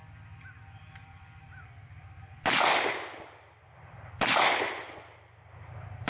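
Three 9mm shots from a CZ P10C striker-fired pistol, fired deliberately about two seconds apart, each trailing off in a brief echo.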